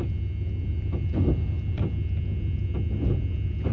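A steady low rumble throughout, with a few faint light clicks of keys and a small brass cabinet lock being handled as a key is tried in the lock's cylinder.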